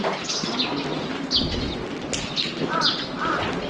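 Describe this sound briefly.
Small birds chirping.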